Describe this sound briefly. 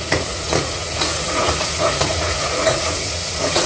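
Ginger-garlic paste frying with onions and herbs in hot oil in an aluminium pressure cooker, sizzling steadily, while a metal spatula scrapes and knocks against the pot in quick repeated strokes.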